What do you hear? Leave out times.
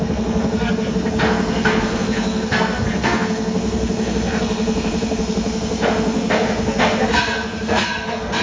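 Workshop machinery noise: a steady motor hum with irregular metal knocks and clicks over it.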